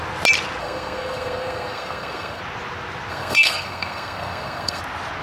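Baseball bat hitting pitched balls in batting practice: two sharp cracks about three seconds apart, each with a brief ringing ping.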